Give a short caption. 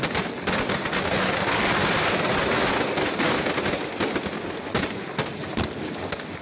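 Firecrackers packed inside a burning Ravana effigy going off.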